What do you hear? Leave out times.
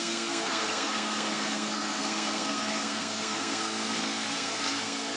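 A 7.5 kW three-phase electric hammer mill with a 3 mm screen running steadily under load, grinding woodchips into fine sawdust that is blown out through a flexible hose.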